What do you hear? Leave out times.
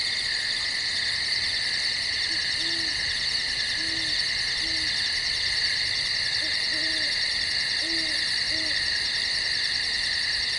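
Steady night insect chorus.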